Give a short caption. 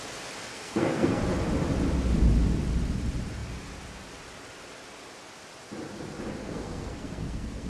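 A thunderstorm.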